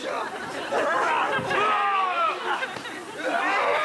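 Several people's voices calling out in short, high, sliding cries and exclamations, with no clear words.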